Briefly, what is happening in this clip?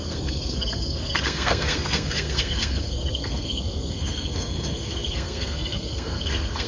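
Steady chorus of night insects singing.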